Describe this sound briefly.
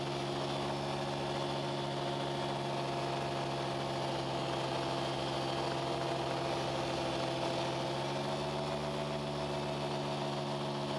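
A vehicle engine running steadily at constant speed.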